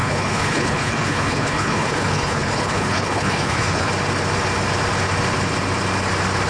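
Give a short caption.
AEC RT double-decker bus's six-cylinder diesel engine running steadily under way at road speed, with road noise.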